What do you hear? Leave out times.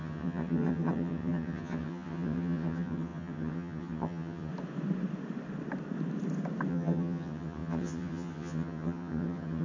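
Small waves lapping against a fishing kayak's hull, with scattered light knocks and clicks.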